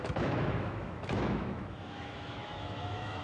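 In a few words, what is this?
car door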